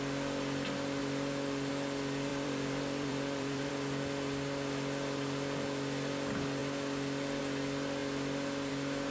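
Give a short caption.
Cleansky electric street sweeper running in place with its water spray on: a steady machine hum holding several fixed tones, over an even hiss of water spraying from the front nozzle bar and the spinning side brushes. A few faint ticks break in now and then.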